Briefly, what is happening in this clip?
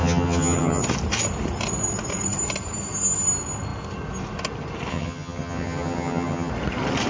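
Street traffic: cars passing on a busy road.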